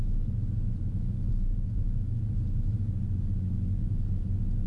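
Steady low rumble of a Porsche Cayenne driving, heard from inside the cabin: engine and tyre noise on the road, with no sudden sounds.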